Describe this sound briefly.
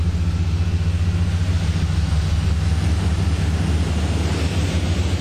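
Airbus A380 jet engines running on the ground during their first engine runs: a steady, loud low rumble under a broad rushing roar.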